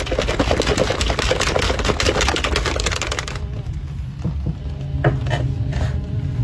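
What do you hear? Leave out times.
Plastic shaker bottle being shaken hard.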